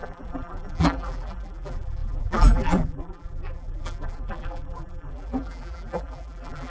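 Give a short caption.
Scattered knocks and bumps of someone getting up from a desk and opening a room door.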